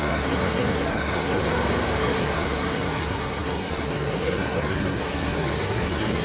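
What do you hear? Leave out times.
CFR class 060-DA diesel-electric locomotive's Sulzer 12LDA28 engine running steadily, a low even drone that grows slightly louder.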